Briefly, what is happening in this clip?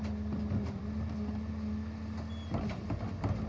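Peterbilt garbage truck's diesel engine running steadily under its Leach rear-loader packer.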